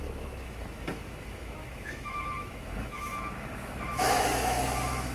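Heavy diesel truck engine running low and steady, with two short beeps a little before midway, then a loud hiss of compressed air from the truck's air brakes about four seconds in, lasting about a second.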